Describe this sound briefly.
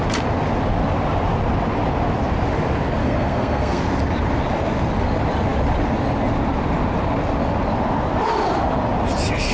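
Steady rushing wind noise on the microphone with tyre roll, from riding a bicycle along a paved path.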